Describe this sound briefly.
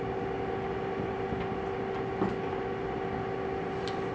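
Steady room hum of a classroom's ventilation or equipment.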